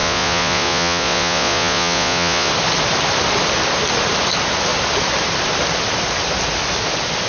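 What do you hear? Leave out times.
Heavy monsoon-season downpour falling steadily on tree leaves, with a few sharper drop ticks.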